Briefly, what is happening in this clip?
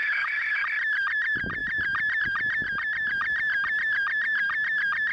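Slow-scan television (SSTV) image signal heard through a handheld FM radio's speaker: warbling tones in a fast, steady rhythm of scan lines.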